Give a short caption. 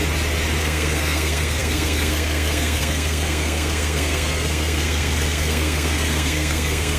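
Handheld grinder running steadily while grinding the carbide buttons of a borewell button drill bit. A constant hiss of grinding sits over a low steady hum.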